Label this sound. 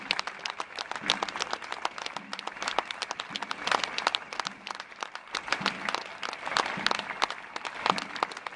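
crowd applause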